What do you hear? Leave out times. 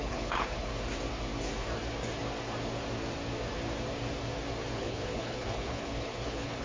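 Steady mechanical hum with hiss, from a running machine such as a fan or air-conditioning unit, in an empty room.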